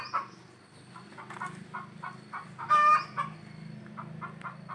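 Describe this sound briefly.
Chickens clucking in a rapid run of short calls.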